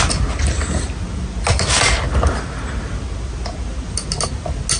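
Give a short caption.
Mostly near silence, broken by a few faint clicks and knocks as the recording phone is handled and set in place.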